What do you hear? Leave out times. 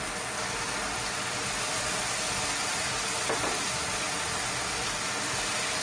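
Meat slices and onions sizzling steadily in a nonstick wok, with a few light clicks of a spatula against the pan.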